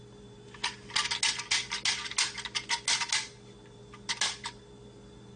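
A child's fingers tapping and clicking on an iPad screen and its rubber case while working an AAC communication app: a quick flurry of sharp taps for about two and a half seconds, then two more a second later.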